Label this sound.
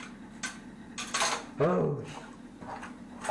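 wrench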